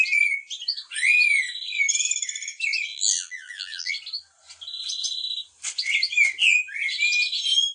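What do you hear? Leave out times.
Blackbirds and other songbirds singing together: a dense mix of quick whistled chirps and warbling phrases.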